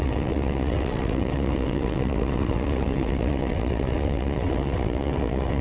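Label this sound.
street noise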